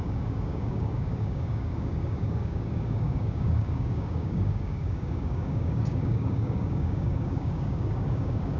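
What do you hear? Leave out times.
Steady road noise inside a car's cabin at freeway speed: a low, even rumble of tyres and engine.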